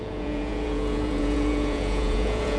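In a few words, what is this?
machine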